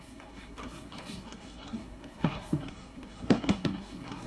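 Scattered light knocks and handling noises, grouped about two and a half and three and a half seconds in, over a low steady hum.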